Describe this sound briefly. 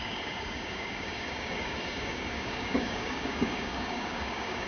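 Passenger coaches of an express train rolling past on their way out of the station: a steady rumble of steel wheels on rail.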